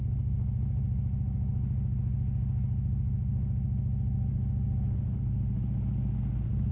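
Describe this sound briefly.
Motorcycle engine running under way, its pitch shifting up and down with throttle and gear changes.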